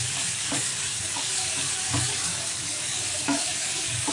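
Wooden spatula stirring fried chicken pieces through thick masala in a nonstick frying pan over low heat, each stroke a soft scrape or knock about one and a half times a second, over a steady sizzle from the pan. One slightly sharper knock about three and a half seconds in.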